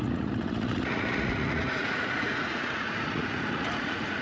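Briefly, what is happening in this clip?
Kubota ZT155 single-cylinder diesel engines on two-wheel walking tractors, running steadily while pulling a trailer through deep mud.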